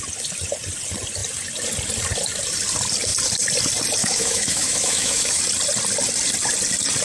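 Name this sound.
stream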